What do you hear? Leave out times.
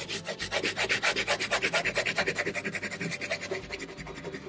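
Colored pencil shading on paper.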